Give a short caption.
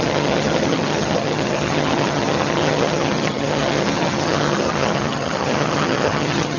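Steady rush of stream water.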